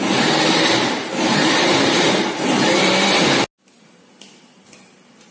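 Electric blender running as it grinds fried chillies, its sound dipping about once a second, then stopping abruptly about three and a half seconds in.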